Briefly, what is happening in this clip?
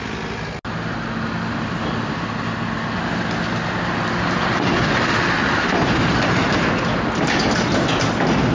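Heavy military vehicle engines running, growing louder.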